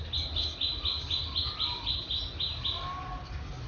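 A small bird chirping a rapid series of about a dozen short, even high notes, roughly four a second, that stops about three seconds in.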